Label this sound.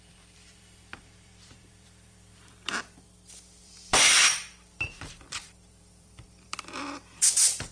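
spray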